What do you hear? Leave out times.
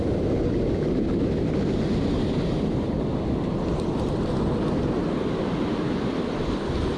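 Surf breaking and washing up the beach, with wind buffeting the microphone.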